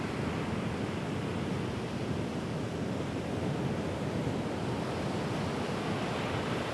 Soundscapes > Nature
Ambiance Ocean Ribeira Grande Loop Stereo 02
Ocean - Close/Medium Recording - Loop Recorded at Ribeira Grande, São Miguel. Gear: Sony PCM D100.
ribeiragrande, relaxation, foam, nature, ocean, seaside, shore, environmental, wind, coastal, ambience, sand, saomiguel, loop, marine, waves, surf, soundscape, sea, fieldrecording, stereo, portugal, natural, water, azores, beach